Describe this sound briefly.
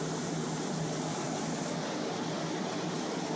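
Water-damage drying equipment, green air-mover blower fans and a dehumidifier, running steadily with a motor hum, drying out a flood-soaked house.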